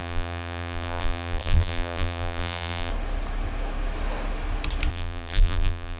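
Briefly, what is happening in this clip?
Computer keyboard being pressed in a few scattered keystrokes.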